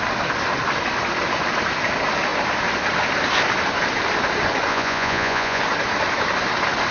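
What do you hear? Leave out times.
Steady rushing hiss of water falling from a thin waterfall.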